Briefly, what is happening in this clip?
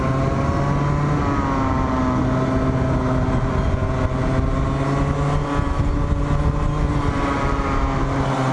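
Racing kart engine heard from onboard at speed, loud and continuous, its pitch rising and falling with the throttle through the corners.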